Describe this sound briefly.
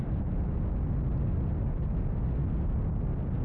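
Heavy, steady wind rush buffeting the microphone of a camera on a Vitacci XMT 250 motorcycle riding at about 50 mph, with the bike's engine and tyre noise under it.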